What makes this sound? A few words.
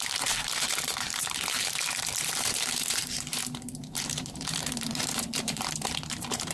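plastic wrapper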